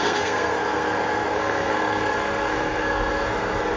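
Small single-cylinder petrol engine on a wooden river boat running steadily at idle. Brief splashing near the end as a hooked fish is lifted out of the water.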